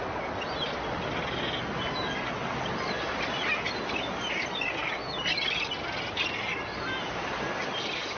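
A flock of seabirds calling with many short, sliding squawks and chirps, thickest in the middle stretch, over a steady rushing background of sea and open air.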